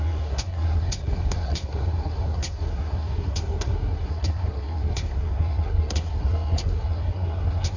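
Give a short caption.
Wheeling & Lake Erie diesel locomotives passing close by, their engines running with a deep, steady low rumble, with sharp clicks repeating throughout.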